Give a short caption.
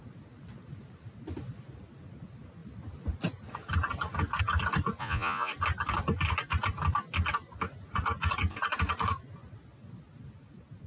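Computer keyboard typing: bursts of quick keystroke clicks.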